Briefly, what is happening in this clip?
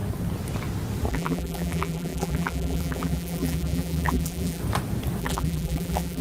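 A long-haired miniature dachshund licking another dog's face and ears.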